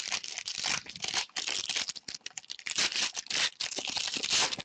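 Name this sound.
foil wrapper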